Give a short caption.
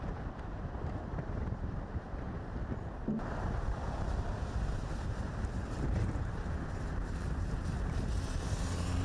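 Loud, steady road noise of a motorcade of SUVs driving past.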